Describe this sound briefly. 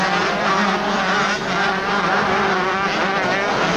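Several 80cc two-stroke motocross bikes revving hard over the track, their engines overlapping and constantly rising and falling in pitch as the riders work the throttle through the whoops and jumps.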